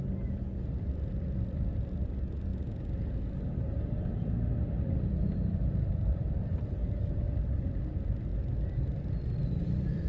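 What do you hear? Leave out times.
Dense stop-and-go street traffic of motorcycles and cars: a steady low engine rumble heard from inside a car.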